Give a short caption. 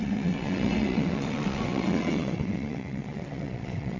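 Rail multi-purpose vehicle (MPV) passing by, its diesel engine running and its wheels clacking over rail joints.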